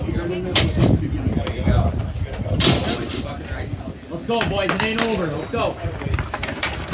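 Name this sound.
hockey stick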